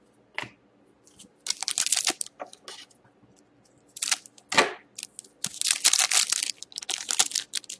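Plastic card sleeve and rigid top-loader crinkling and scraping as a trading card is slid into them and handled, in several short rustling bursts with one sharp crack about four and a half seconds in.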